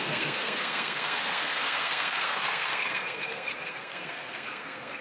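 Model subway train running on its elevated track: a steady rolling rumble and hiss that eases off about three seconds in.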